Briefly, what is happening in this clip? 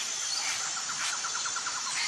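Woodland ambience: assorted birds chirping and calling, with two rapid trills, over a steady high-pitched whine.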